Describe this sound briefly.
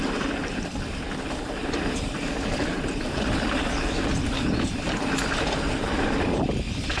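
Mountain bike riding fast down a dirt trail: tyres rolling over the ground and the bike rattling over bumps, with wind buffeting the chin-mounted helmet camera. A steady drone runs under it, with sharp clatters here and there.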